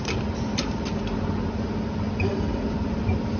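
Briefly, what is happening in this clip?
CNC camless spring forming machine running, coiling heavy-gauge wire and bending the hooks of a double hook extension spring: a steady hum from its motors, broken by sharp clicks and knocks of the forming tools.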